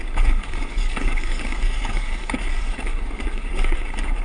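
Alpine slide sled running fast down its track: a steady rumble, with wind buffeting the camera's microphone.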